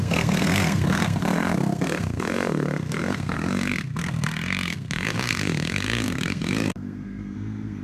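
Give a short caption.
Off-road race vehicle engines revving hard and running at speed on a dirt course.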